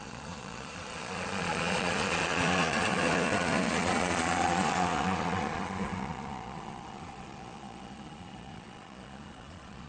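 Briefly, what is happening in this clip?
Steady low engine hum.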